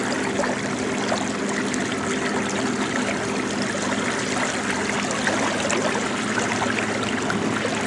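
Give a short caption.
Steady rushing of water around a small boat on open water, with a faint low hum underneath.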